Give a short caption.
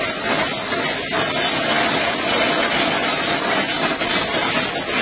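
BOPP/OPP film folding machine running: a steady mechanical drone with a constant high-pitched whine over it.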